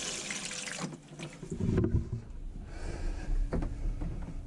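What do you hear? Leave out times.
Thetford C2 cassette toilet flushing.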